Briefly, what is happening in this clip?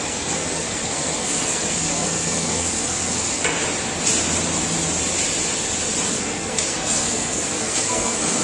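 2008 Trumpf TruPunch 5000 sheet-metal punching machine running: a steady hiss and hum.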